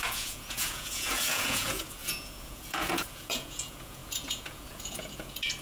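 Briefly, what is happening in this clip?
Clear plastic food-storage containers being handled: irregular clacks and knocks as they are pulled apart from a stack, set down on a wooden board and moved about while dough balls are placed in them.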